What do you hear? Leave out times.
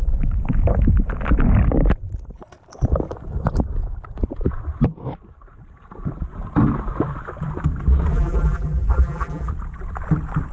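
Water splashing and sloshing as a hooked fish is brought in and netted beside an aluminium boat, mixed with knocks and rumbling handling noise on the microphone.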